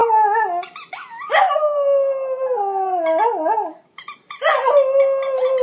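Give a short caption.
West Highland white terrier howling along with a chihuahua howling from a laptop's speakers.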